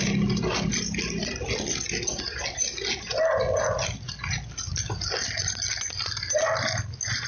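A dog barks twice, about three seconds apart, over footsteps on pavement.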